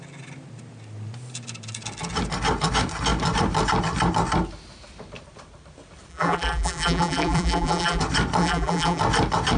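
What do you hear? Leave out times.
A small hand plane working the rounded wooden head of a mallet held in a vise, shaving wood in rapid short strokes.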